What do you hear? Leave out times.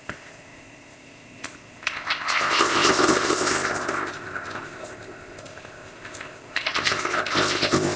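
Bowls of small glass gems, beads, pearls, acrylic gems and wooden balls tipped out one after another onto a wood-look floor.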